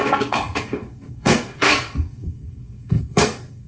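Plastic balls knocking against a toy Skee-Ball game: a string of sharp clacks, irregularly spaced, some in quick pairs, the loudest near the start and about two seconds in.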